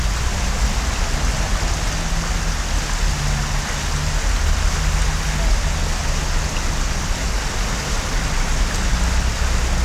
Vilnius, Lithuania, river Vilnia
ambiences at the river
Vilniaus apskritis, Lietuva, 18 October 2019, 18:00